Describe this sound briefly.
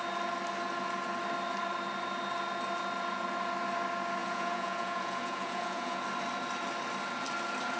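Electric stainless-steel meat grinder running steadily while it grinds raw meat: a constant motor whine with several fixed tones over a grinding rattle.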